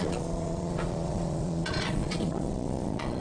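Tire changer at work: scattered sharp metallic clicks and clanks as a tire is worked off a steel wheel on the turntable, over a steady hum.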